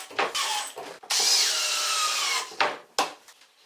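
Cordless drill-driver with a Robertson number one bit driving small 3/4-inch stainless steel screws into a wooden cabinet panel: a few short runs, then one longer run about one and a half seconds in with the motor's pitch falling as the screw seats. Two sharp knocks follow.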